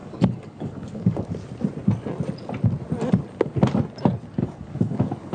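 Irregular knocking and thumping on a wooden marina dock, two or three knocks a second.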